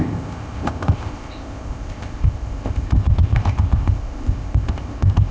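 Computer keyboard typing: quiet key clicks in short irregular runs, the busiest stretch from about two and a half to almost four seconds in.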